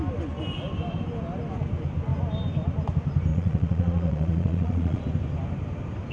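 A vehicle engine running close by, swelling louder for a couple of seconds midway, under indistinct chatter of several voices.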